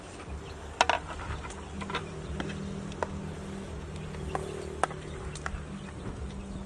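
Wooden spatula scraping and knocking against a metal wok as stir-fried greens are turned, a handful of sharp clicks, the loudest about a second in. An insect buzzes steadily underneath.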